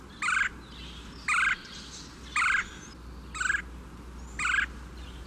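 Red-cockaded woodpecker calling: short calls repeated about once a second, six times.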